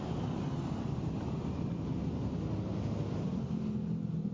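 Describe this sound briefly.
Steady road traffic noise, a continuous low rumble of passing vehicles.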